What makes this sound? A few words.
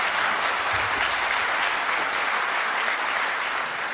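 audience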